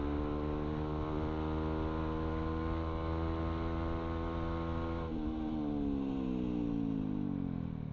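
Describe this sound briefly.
Yamaha WR155R supermoto's single-cylinder four-stroke engine running through an aftermarket racing exhaust while riding.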